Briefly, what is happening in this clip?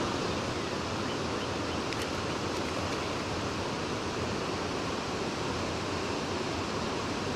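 Steady, even rushing of a spring-fed trout stream's flowing water.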